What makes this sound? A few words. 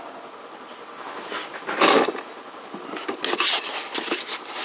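handling noise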